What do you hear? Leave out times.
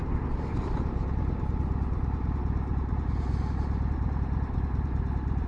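Harley-Davidson Sportster's V-twin engine running steadily at low road speed.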